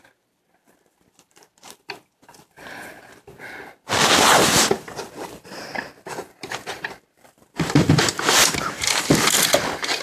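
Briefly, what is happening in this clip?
Handling noise from taking the vacuum apart: rustling, scraping and knocks of plastic parts and tools being moved about.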